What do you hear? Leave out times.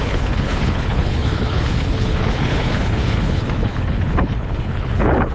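Wind buffeting a helmet-mounted camera's microphone as a mountain bike descends at speed, over steady tyre rumble.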